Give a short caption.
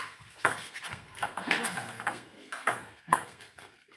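Table tennis ball clicking back and forth off the paddles and the table in fast rallies.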